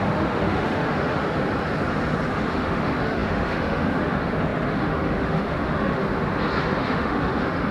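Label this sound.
jet engine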